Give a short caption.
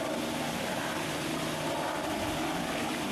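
A young German shepherd splashing and wading through a shallow river as it fetches a stick.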